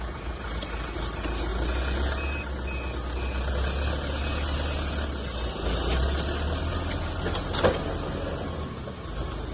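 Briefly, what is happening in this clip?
Backhoe loader's diesel engine running steadily.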